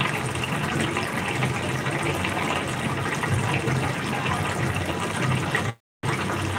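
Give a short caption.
Thick onion-tomato curry gravy simmering in a frying pan, bubbles popping in a steady stream of small pops, over a low steady hum.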